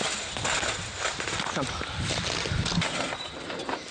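Scattered clicks and knocks of people climbing over a chain-link fence and a metal farm gate, with footsteps on dry, stony ground.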